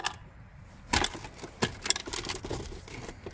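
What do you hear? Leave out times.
A string of sharp knocks and clunks from plastic interior trim being handled in a pickup's cab.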